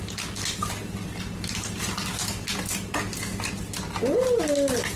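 Small scissors snipping, with paper and cardboard being handled in short clicks and rustles. About three and a half seconds in, a child gives a brief hum that rises and falls in pitch.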